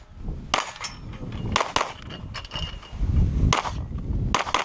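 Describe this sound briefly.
A Springfield XDm 9mm pistol fired in a rapid stage string: about fifteen sharp shots, many in quick pairs, broken by short pauses as the shooter moves between positions. A low scuffing rumble of movement comes between the strings.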